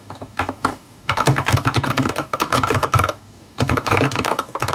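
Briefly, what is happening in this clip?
Typing on a computer keyboard in quick bursts of keystrokes, with pauses between bursts, a few last single key presses.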